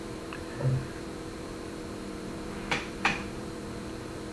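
Steady electrical mains hum, with two short sharp clicks about a third of a second apart a little past halfway and a faint low thump about half a second in.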